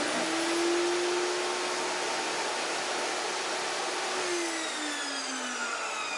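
Bosch GTS1031 10-inch jobsite table saw started from standstill: the motor and blade come up to speed within a fraction of a second and run with a loud steady whine. About four and a half seconds in it is switched off and the whine falls in pitch as the blade coasts down.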